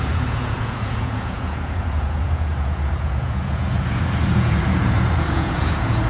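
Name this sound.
ambient noise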